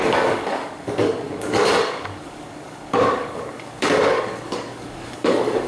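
Hard plastic knocking and clattering as pieces of a child's toy vanity are handled and set down on it: several sharp knocks, the loudest about one and a half seconds in and again about four seconds in.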